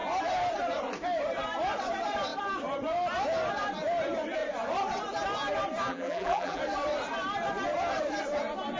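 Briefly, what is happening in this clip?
A man and a woman praying aloud at the same time, loud and unbroken, their voices overlapping.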